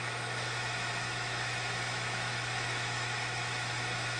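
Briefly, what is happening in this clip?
Blommer melting tank's 15 hp electric motor drive running its sweep agitator: a loud, steady hum with a strong low drone and a cluster of steady higher tones above it.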